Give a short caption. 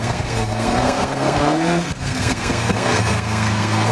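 Onboard sound of a car-engined single-seater race car's engine under hard acceleration.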